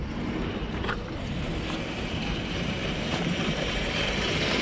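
Kids' electric ATV running across stone paving: the hum of its electric motor and the rumble of its knobby tyres, growing louder toward the end as it comes close.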